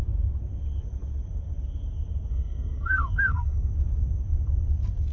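Steady low rumble of a car driving over a dirt road, heard from inside the cabin. About two and a half seconds in come two short whistled notes, one right after the other, each sliding down in pitch.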